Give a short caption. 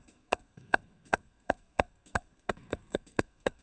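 A wooden baton striking the spine of an LT Wright GNS fixed-blade knife, an O1 tool-steel Scandi grind, driving it down through a split of soft tulip poplar.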